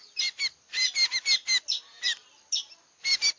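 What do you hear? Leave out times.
Cucak kombo (kecial kombo) bird-lure call.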